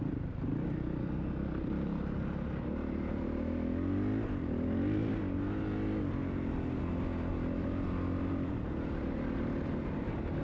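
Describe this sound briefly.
Honda CRF450RX dirt bike's single-cylinder four-stroke engine running under way on a gravel trail. Its pitch rises and falls with the throttle and gear changes.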